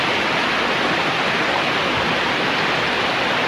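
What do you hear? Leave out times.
Steady rushing of flowing water, an even hiss with no changes.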